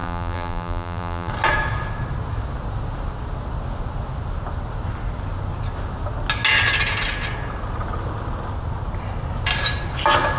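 Three sharp metallic clinks of a steel combination square knocking against steel square tubing as it is set in place, about one and a half seconds in, near the middle and near the end; the middle one rings briefly and the last is the sharpest. A steady low hum runs underneath.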